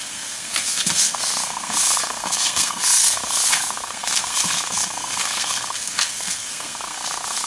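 Paper cardstock being pressed, smoothed and slid across a crafting mat: soft rubbing and rustling swishes, with a click about half a second in. A faint steady buzz runs under the handling for most of the time.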